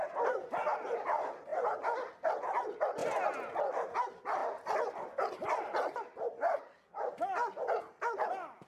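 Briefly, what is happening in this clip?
Dog barking hard and repeatedly, worked up in bite training.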